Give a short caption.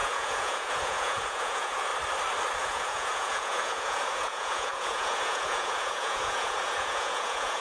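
River water rushing steadily, as over a low weir, with a low irregular rumble of wind on the microphone.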